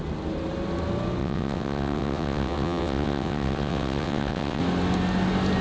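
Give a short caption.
Land Rover LR4's engine accelerating, heard from inside the cabin: its pitch climbs steadily as the SUV gathers speed, over a steady low road rumble.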